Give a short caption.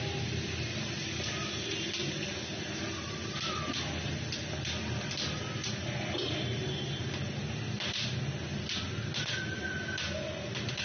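Cumin seeds frying in hot ghee in a kadhai.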